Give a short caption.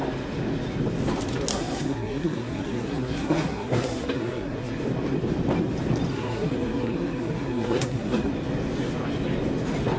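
Class 101 diesel multiple unit on the move, heard from the driving cab: a steady drone of its underfloor diesel engines and running gear.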